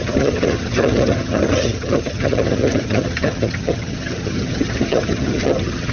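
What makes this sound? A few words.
diesel engine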